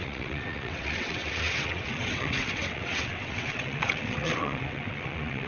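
A kitten chewing on a raw fish, a few short crunches and clicks, over a steady rumble of street noise.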